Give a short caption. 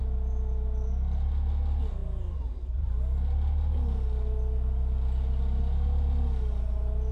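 Yale forklift engine running, its speed rising and falling again and again as a log on the forks is eased onto the sawmill.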